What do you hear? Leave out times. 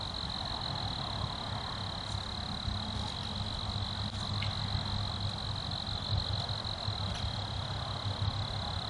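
Steady night background through a trail camera's microphone: a constant high-pitched whine over hiss and an uneven low rumble.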